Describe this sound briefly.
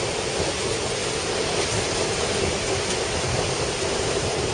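Passenger train running steadily along its line, heard from inside the carriage: a constant rushing rumble of the wheels and carriage, with a few faint clicks.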